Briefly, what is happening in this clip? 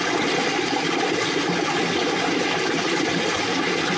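Steady rush of flowing water, an even noise that does not change.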